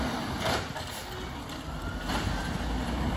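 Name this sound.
garbage truck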